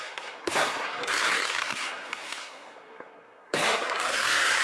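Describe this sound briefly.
Primed Pyrotechnics Loaded Dice, a 16-shot consumer firework barrage cake, firing shot after shot.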